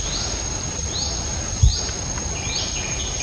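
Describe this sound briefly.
Outdoor ambience: a steady high-pitched insect drone.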